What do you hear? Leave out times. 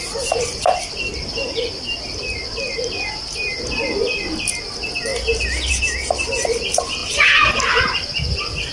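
Steady high buzz of crickets or other insects.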